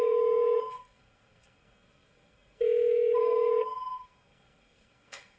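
Ringback tone through an LG-iPECS LDP-9008 desk phone's loudspeaker as it calls another extension: a steady tone about a second long, repeated three seconds later. A faint click near the end.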